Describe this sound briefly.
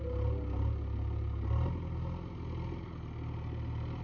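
JCB 3DX backhoe loader's four-cylinder diesel engine running as the machine works soil, its note and loudness rising and falling with the load.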